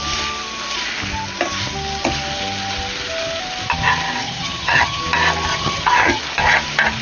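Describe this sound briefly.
Sliced onion, potato, carrot and green beans sizzling as they are stir-fried in a steel wok, with a slotted spatula scraping and knocking against the pan in frequent sharp strokes.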